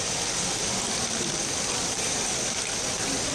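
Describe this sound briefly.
LEGO Great Ball Contraption modules running: a steady, dense clatter of many small plastic balls rolling and dropping through motorised LEGO lifts and chutes.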